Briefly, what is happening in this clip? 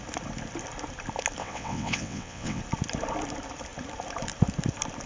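Underwater sound on a coral reef: a dense, steady crackle of small clicks and pops, with a few sharper, louder clicks scattered through it.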